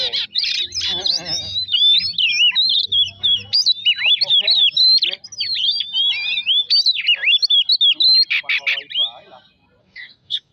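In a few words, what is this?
magpie-robin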